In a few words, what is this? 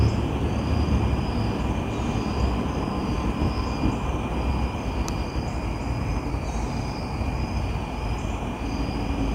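insect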